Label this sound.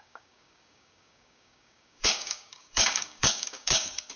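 airsoft pistol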